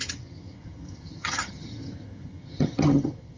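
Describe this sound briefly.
Boiled sheep head meat being pulled off the bone by hand over a stainless-steel pan: a handful of sharp clinks and knocks of bone and fork against the metal pan.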